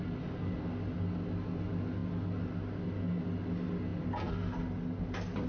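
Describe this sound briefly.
Schindler elevator running with a steady low hum in the car.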